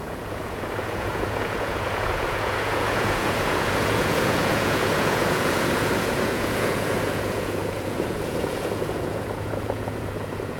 Hualien City, Taiwan - On the beach
Waves sound, On the beach
Zoom H2n MS+XY +Spatial Audio